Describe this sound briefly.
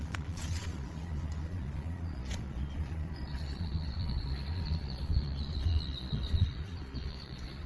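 Metal garden shears snipping through a croton stem.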